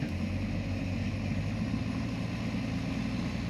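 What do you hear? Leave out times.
Diesel engines of earthmoving machines, a JCB backhoe loader and a crawler excavator, running under load with a steady hum.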